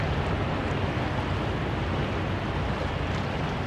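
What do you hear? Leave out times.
Steady riverside city ambience: an even wash of noise, with distant traffic and water blended together and a few faint ticks.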